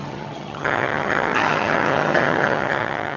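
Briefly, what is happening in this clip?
Table tennis rally: the celluloid ball clicking off paddles and the table in a quick series of sharp ticks, in a large hall.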